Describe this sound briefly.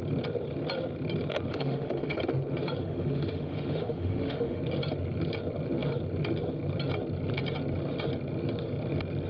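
Road bicycle riding fast downhill.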